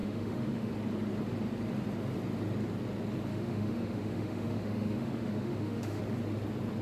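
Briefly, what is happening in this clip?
Wood lathe spinning a turned wooden vase while a hand works inside the hollow form.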